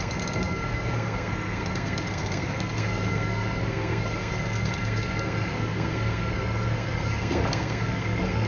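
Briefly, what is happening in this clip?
Machinery running steadily.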